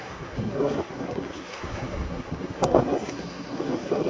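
Wind buffeting the microphone beside open water, an uneven low rumble, with a single sharp click about three seconds in.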